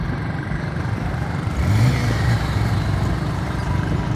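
Motor vehicle engines running steadily as traffic moves along a road, including a motorcycle riding close alongside, with the engine noise swelling louder about two seconds in.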